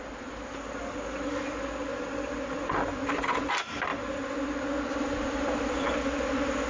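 Swarm of bees humming steadily, growing louder as it gets closer. About three seconds in, a few sharp loud clacks as the barred door is opened.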